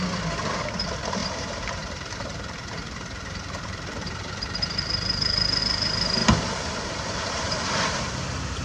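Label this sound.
dump truck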